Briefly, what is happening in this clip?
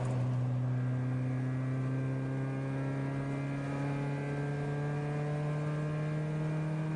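Hyundai Tiburon's loud exhaust droning inside the cabin at highway speed, the engine note climbing slowly in pitch as the car accelerates.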